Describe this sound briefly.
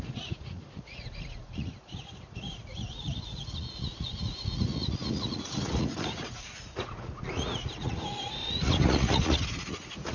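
Traxxas Bigfoot RC monster truck's electric motor and drivetrain whining in repeated surges, rising and falling in pitch as the truck speeds up and slows, with the noise of the tyres running over dirt and grass.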